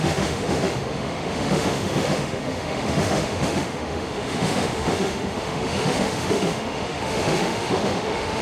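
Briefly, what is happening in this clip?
Long freight train passing close by, its wagon wheels clacking over the rail joints in a steady repeating rhythm.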